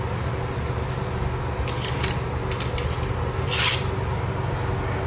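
Watercolour pencil scratching across paper for about the first second as a swatch is filled in. Then a few light clicks and a short rustle, two to four seconds in, as the pencil is handled and put down. A steady low hum runs underneath.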